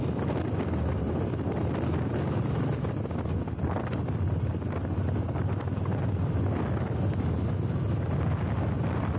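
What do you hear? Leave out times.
Steady wind noise buffeting the microphone on a moving motorcycle, with the bike's engine running low underneath.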